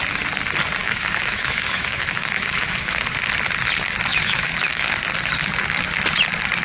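Floodwater of a river in spate rushing and splashing: a steady hiss with many small crackles.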